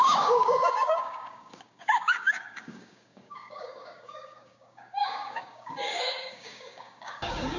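A person laughing in several separate bursts, loudest at the start.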